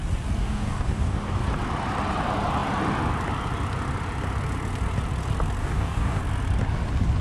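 Wind buffeting the microphone while riding, with a passing vehicle whose tyre noise swells and fades about two seconds in.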